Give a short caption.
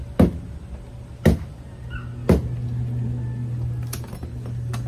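A bolo knife chopping into dry firewood held upright on the ground, splitting it.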